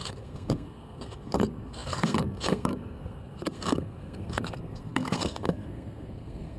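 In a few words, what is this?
camera handling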